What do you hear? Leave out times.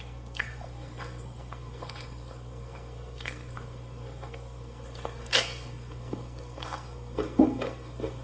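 Close-miked eating of spicy chicken by hand: soft chewing, lip smacks and small clicks of fingers pulling meat and leaves.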